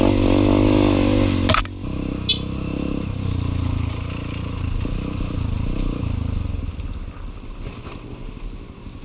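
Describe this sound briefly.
Enduro dirt bike engine revving up and down while riding, with scattered knocks and clatter.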